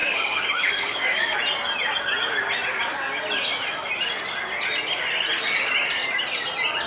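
White-rumped shama singing in a contest cage, a loud, varied string of whistles, chirps and trills that overlaps with a dense chorus of other songbirds singing at once.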